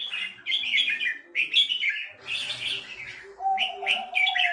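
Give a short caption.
Red-whiskered bulbuls singing.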